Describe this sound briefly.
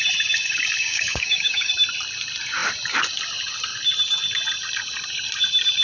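Night-time outdoor chorus of insects: a steady high-pitched trilling throughout.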